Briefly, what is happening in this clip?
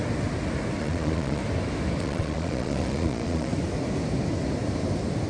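Heavy Indian Ocean surf breaking along a sandy beach: a loud, steady rumble of waves with no single crash standing out.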